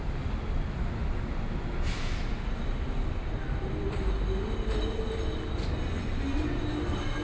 Taipei EXPO Park, Taipei - Walking through the bazaar
Walking through the bazaar, Various shops voices, Binaural recordings, Zoom H4n+ Soundman OKM II
Taipei City, Taiwan, 8 February 2014, 15:43